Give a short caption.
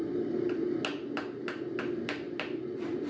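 Wooden mallet striking a red-hot twisted steel hook laid on a wooden stump.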